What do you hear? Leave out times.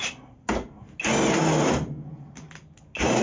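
Power drill driving a screw into wood held in a bench vise, run in four trigger bursts.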